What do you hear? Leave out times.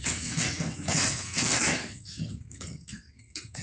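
Wrapping paper and cardboard rustling, crinkling and tearing in several uneven bursts as a child pulls the paper off a large gift box.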